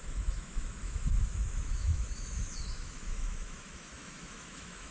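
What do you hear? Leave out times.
Outdoor summer ambience: insects keep up a steady high-pitched drone.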